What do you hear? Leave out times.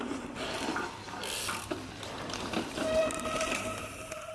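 Mountain bike going past, its freehub ratchet clicking as the rider coasts.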